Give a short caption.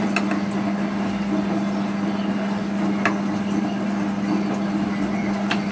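Needlefish being pressed into a flour coating on a ceramic plate: a few faint clicks and taps against the plate, over a steady low hum.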